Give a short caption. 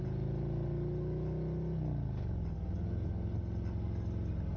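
Harley-Davidson Street Glide Special's V-twin engine pulling on the road.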